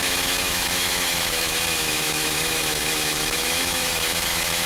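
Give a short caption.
Quasiturbine QT.6LSC compressed-air motor running a chainsaw through logs, its pitch sagging and rising as the chain bites into the wood.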